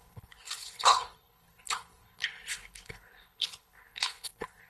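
Close-up crackly eating sounds: flaky, layered porota flatbread being torn by hand and chewed. About seven short, crisp crackles come at uneven intervals, and the loudest is about a second in.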